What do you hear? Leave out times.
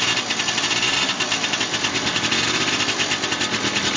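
Yamaha Jog CG50's 50cc two-stroke single-cylinder engine running at a steady idle while it warms up after a hard start.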